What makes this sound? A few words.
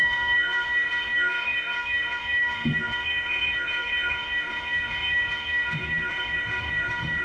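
crossing bell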